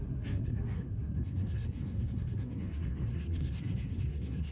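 Felt-tip marker scratching on paper as a small shape is coloured in: a few scattered strokes, then from about a second in quick, even back-and-forth strokes.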